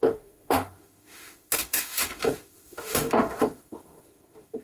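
Metal chips cutter with a serrated edge knocking against the rolling board as it is pressed down through a thin sheet of potato dough, then clattering as it is handled: two single sharp knocks, followed by a run of quicker knocks and clatter.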